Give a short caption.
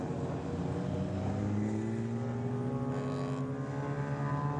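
Several race car engines running at idle, steady throughout.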